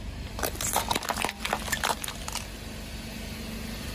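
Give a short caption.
A car tyre rolling over plastic Play-Doh tubs, cracking and crunching the plastic tubs and their lids in several bursts, over the low steady hum of the car.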